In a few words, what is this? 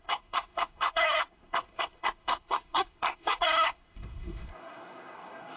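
poultry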